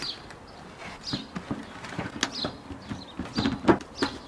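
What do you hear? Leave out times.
Scattered knocks and rustling from hands working dough in a pan and handling plastic film, with small birds chirping throughout.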